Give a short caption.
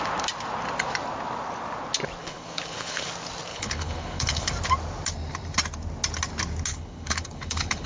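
A Hi-Lift style farm jack clicking and clacking as its handle is worked to lift a heavy timber beam, with its chain rattling.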